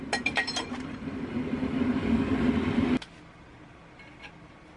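A few quick hammer blows on steel at the anvil, then the steady roar of a propane forge burner that grows louder and cuts off sharply about three seconds in.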